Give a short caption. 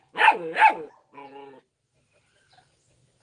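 Belgian Malinois puppy barking at a toy it is jumping for.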